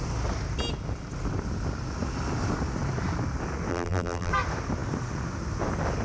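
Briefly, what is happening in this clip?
Wind buffeting an action camera's microphone on a moving motorbike, over the steady low rumble of the ride.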